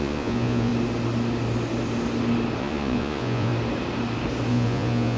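Stopped CPTM electric train standing at the platform, its on-board equipment giving a steady low electrical hum that swells and eases slightly.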